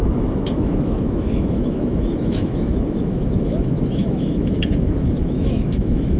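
Outdoor ambience: a steady low rumble of wind on the microphone, with faint bird chirps and a few brief sharp ticks.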